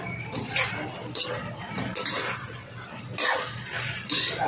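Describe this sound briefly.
Metal spatula scraping and clinking against a metal wok as vegetables are stirred.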